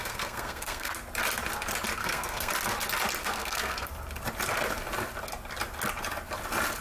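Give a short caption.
A thin plastic bag crinkling and rustling as it is handled and squeezed in the hands.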